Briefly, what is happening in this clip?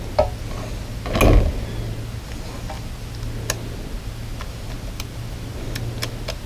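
Small irregular clicks and ticks of tweezers and fingers working the focus lever and lens ring on an opened Lomography LC-A+ camera.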